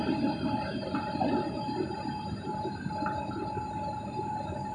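Jet airliner cabin noise heard from a window seat: a steady engine drone and rush of air with a few faint steady whining tones.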